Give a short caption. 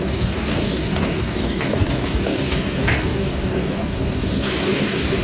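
Onions and garlic sizzling in hot oil in a wok, stirred with a metal ladle that scrapes and clinks against the pan, over a steady low rumble.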